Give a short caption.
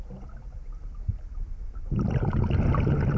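Muffled underwater rumble with faint scattered clicks, picked up by a camera in a waterproof housing.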